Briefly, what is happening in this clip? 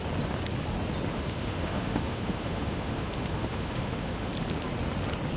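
Small open fire crackling as it burns a hanging pair of fluffy fabric pants: a steady rushing of flames with scattered sharp pops at irregular moments.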